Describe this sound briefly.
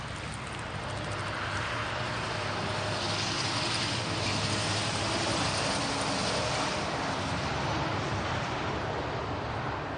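Road traffic noise.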